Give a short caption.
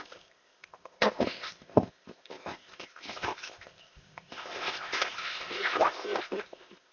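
Hands splashing and sloshing in a shallow, rocky stream while picking snails from among the stones. Irregular small splashes, with a few sharp knocks scattered through.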